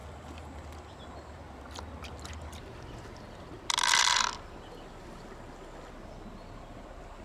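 A brief splash of water about three and a half seconds in, with a few faint clicks before it.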